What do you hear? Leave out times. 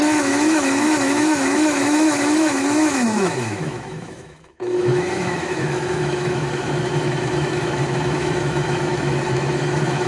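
Blendtec blender blending kava powder in water on a Medium High cycle, its motor running with a regular waver in pitch.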